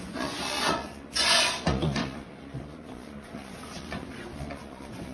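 Cloth rustling and swishing as a fabric sash is pulled and wrapped around a mannequin, two swishes in the first two seconds, then a soft thump about two seconds in and lighter rustles after.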